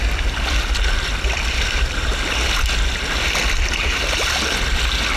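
Water sloshing and splashing around a person wading through a reedy pond, with a few small splashes over a steady low rumble.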